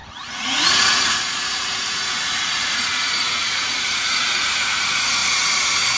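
Electric blower mounted on the back of a go-kart spinning up about half a second in with a rising whine, then running steadily with a loud rush of air and a constant motor whine.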